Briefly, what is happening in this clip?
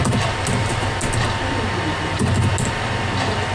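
Keystrokes on a computer keyboard, typing a word.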